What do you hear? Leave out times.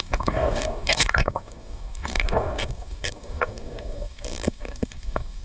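Underwater gurgling and bubbling of water around the camera, broken by many irregular clicks and knocks.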